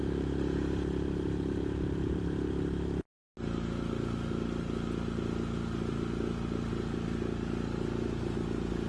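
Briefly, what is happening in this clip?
Motorboat's outboard engine running under way.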